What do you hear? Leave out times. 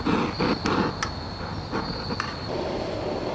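Crickets or similar insects trilling on one steady high note throughout.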